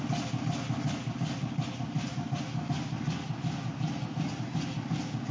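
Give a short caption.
Aztec dance accompaniment.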